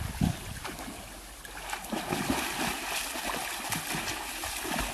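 Water splashing and sloshing as people swim and wade, with a swimmer's strokes churning the surface in the second half.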